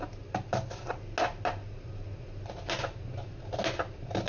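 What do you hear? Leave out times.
Kitchen knife slicing a red onion on a plastic cutting board.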